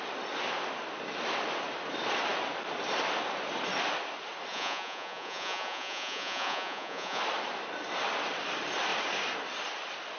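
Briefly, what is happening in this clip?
Freight train's autorack cars rolling past.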